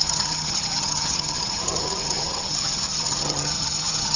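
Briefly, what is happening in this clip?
Onboard sound of a radio-controlled Seawind model seaplane's motor and propeller running under power in flight: a steady high whine over a buzzing drone.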